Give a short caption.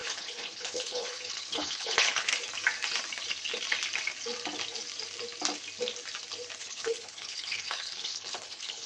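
Sliced ginger frying in hot cooking oil in a pot: a crackling sizzle full of small pops.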